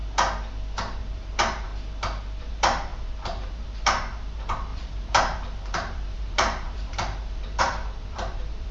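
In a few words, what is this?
clock escapement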